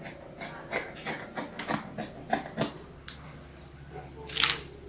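Fabric scissors snipping through lace, a quick run of short snips, then a louder brief rustle of the fabric near the end.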